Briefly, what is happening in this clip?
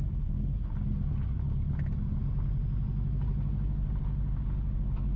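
A car driving steadily at low speed, its engine and tyres making a low, even rumble.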